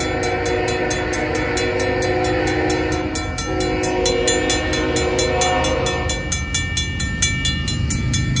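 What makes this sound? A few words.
crossing bell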